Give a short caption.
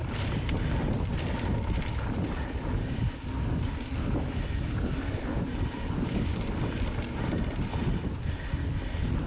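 Mountain bike rolling over a dirt singletrack, heard through a handlebar-mounted camera: a steady low rumble of wind on the microphone and tyres on dirt, with many small knocks and rattles from the bike over bumps.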